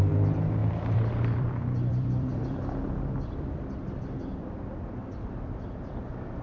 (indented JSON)
{
  "title": "Berlin: Vermessungspunkt Friedel- / Pflügerstraße - Klangvermessung Kreuzkölln ::: 30.11.2011 ::: 16:16",
  "date": "2011-11-30 16:16:00",
  "latitude": "52.49",
  "longitude": "13.43",
  "altitude": "40",
  "timezone": "Europe/Berlin"
}